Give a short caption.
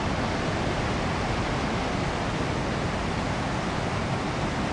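King-tide Pacific surf washing and foaming over sand and rocks.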